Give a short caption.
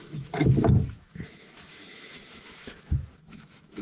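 Irregular metal clunks, knocks and scrapes as a heavy hydraulic drive motor of a Bobcat skid steer is handled and guided into its mounting housing.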